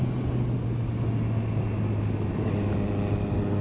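Motorcycle engine running steadily at cruise, its note easing slowly lower across the few seconds, with a steady rush of noise beneath.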